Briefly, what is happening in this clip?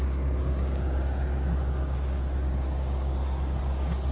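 A vehicle's steady low rumble, running evenly without change.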